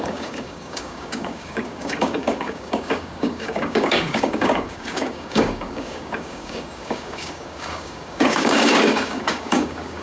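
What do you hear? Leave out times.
Scattered plastic clicks and knocks from handling the parts of a Bosch Rotak 34-13 electric lawnmower during assembly, with its red power cable worked along the handle.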